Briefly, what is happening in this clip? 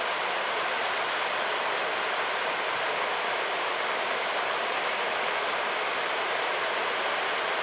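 Steady rushing of running water, an even, unbroken sound with no distinct events.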